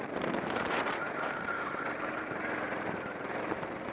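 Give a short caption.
Go-kart engine running hard on track, its pitch rising and falling again and again as it accelerates out of corners and eases off into them.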